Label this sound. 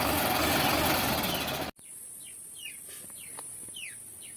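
tractor engine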